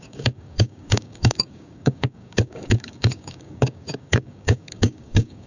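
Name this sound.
digging rod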